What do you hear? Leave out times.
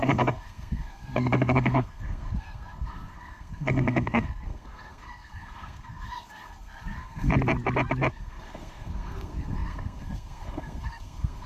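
Loud, low, nasal duck quacking in strings.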